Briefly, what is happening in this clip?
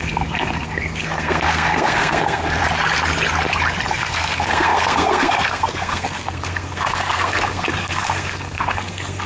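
Hands sloshing and squelching through shallow muddy water while groping for fish, with small splashes that come and go in uneven spells.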